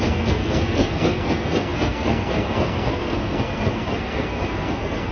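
Stainless-steel JR Kyushu 415 series electric train running past on the tracks, its wheels clicking over rail joints in a quick, even rhythm of about four a second. The clicking fades in the second half as the last cars pass.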